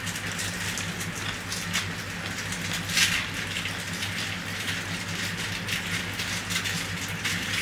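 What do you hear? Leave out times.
Close-up eating sounds of rice and kadhi (yogurt curry) eaten by hand: wet chewing and lip smacking mixed with fingers squishing through the rice. It is a continuous run of small clicks and crackles.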